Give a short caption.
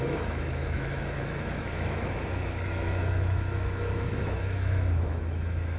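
Motorcycle engine running as the bike rides a rough dirt trail, its low note swelling and easing over and over, with a steady rushing noise over it.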